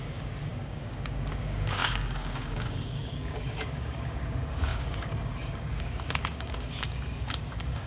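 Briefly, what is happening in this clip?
Metallised plastic snack packet crinkling in the hand and being snipped open with scissors.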